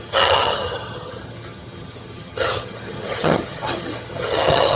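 A person's breathy exhales: one just after the start and a longer one near the end, with a couple of small clicks in between.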